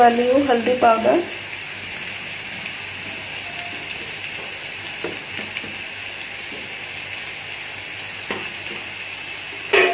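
Oil sizzling faintly in a frying pan under sliced onion, green chilies, curry leaves and ginger. About nine and a half seconds in, a wooden spatula starts stirring and knocks sharply against the pan a few times.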